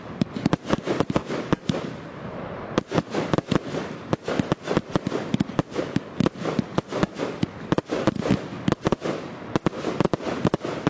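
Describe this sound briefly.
Fireworks display: a dense, rapid string of cracks and bangs for most of the time.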